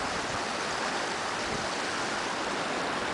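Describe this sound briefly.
Fast, shallow river water rushing over rocks, a loud steady rush.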